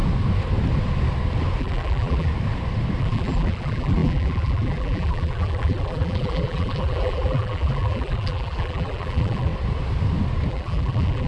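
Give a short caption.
Wind rushing over the microphone of a handlebar-mounted camera on a road bike riding along a tarmac lane: a steady, heavy low rumble.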